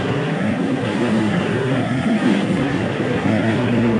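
Train running over a steel truss rail bridge, heard from on board: a loud, steady rumble of wheels on rails.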